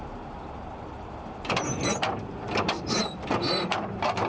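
Metal clicking and rattling from the truck's engine bay, starting suddenly about one and a half seconds in with a few short squeaks, then settling into a fast, even ticking near the end, over a steady low rumble.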